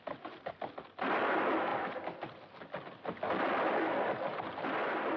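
Loud action noise from the soundtrack of a film shown in a cinema: a quick run of sharp knocks, then about a second in a sudden loud, rough rushing noise that dips for a moment and comes back.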